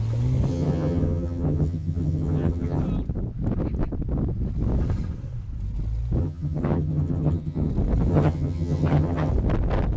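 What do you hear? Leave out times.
Jeep Grand Cherokee engine idling steadily.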